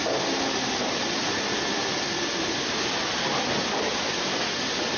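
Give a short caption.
Steady loud hiss of factory processing equipment, with faint steady machine tones and an occasional clank.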